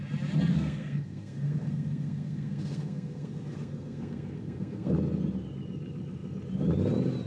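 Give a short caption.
Toyota Tundra V8 cold-starting at about −33 °C.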